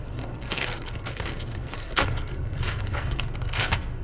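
Clear plastic bag crinkling in irregular crackles as hands unwrap a new bolt from it, the loudest crackle about two seconds in.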